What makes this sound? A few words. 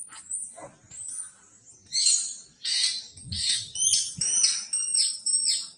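bird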